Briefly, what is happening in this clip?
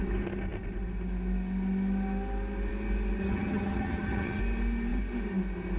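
BMW Compact Cup race car's engine heard from inside the stripped cabin while racing on track, its note climbing under power over a heavy low rumble and breaking off briefly a few times.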